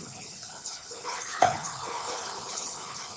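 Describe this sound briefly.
Potato fries deep-frying in hot oil, a steady sizzle, with a few sharp clicks or knocks.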